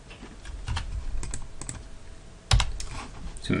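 Computer keyboard keystrokes, scattered and irregular, with a heavier knock about two and three-quarter seconds in.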